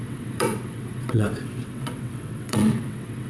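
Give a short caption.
A thumbnail picking at loose paint on the edge of a graphite tennis racquet frame, making about four sharp clicks.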